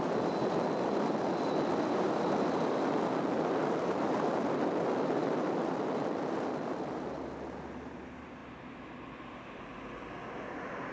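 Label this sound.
car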